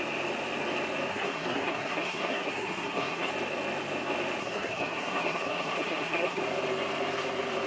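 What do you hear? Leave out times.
Aquarium filter running: a steady motor hum with water churning and bubbling.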